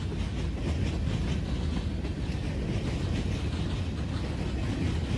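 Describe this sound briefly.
Freight train cars rolling past close by (covered hoppers, a boxcar and tank cars), a steady low noise of steel wheels on the rails, even throughout.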